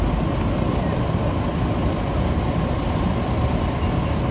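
Steady low rumble of outdoor background noise on an open field, even in level throughout.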